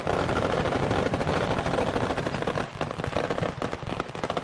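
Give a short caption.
Massed gunfire from a long firing line of rifles and machine guns shooting at once, many on full auto.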